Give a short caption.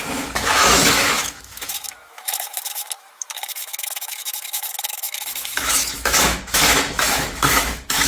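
A wet mix of white cement and marble dust being stirred by hand.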